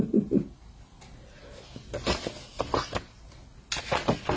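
Pages of a picture book being turned by hand: faint paper rustling, with a cluster of short crisp page sounds near the end.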